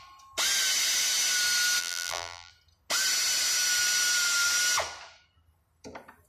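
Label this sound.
air ratchet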